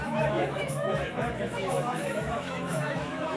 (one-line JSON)
{"title": "Krutenau, Strasbourg, France - AtlanticoBAR", "date": "2014-03-18 23:49:00", "description": "Night Recording on \"Atlantico Café\"", "latitude": "48.58", "longitude": "7.76", "timezone": "Europe/Paris"}